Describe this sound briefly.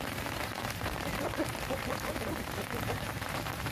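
Light rain falling: a steady hiss with many small drop ticks.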